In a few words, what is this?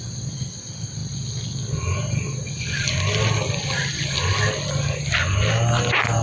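footsteps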